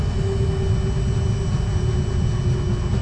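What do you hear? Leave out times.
Z 20500 double-deck electric commuter train running at speed, heard from the cab: a steady low rumble of wheels on track, a faint whine that slowly shifts in pitch, and several sharp clicks scattered through.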